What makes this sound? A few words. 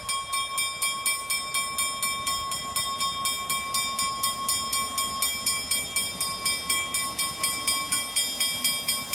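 train horn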